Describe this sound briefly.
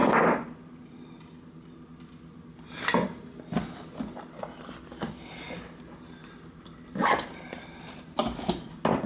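Metal hand tools such as pliers and locking pliers being handled, set down on a wooden workbench and slid into a canvas tool roll: a string of separate clinks and knocks.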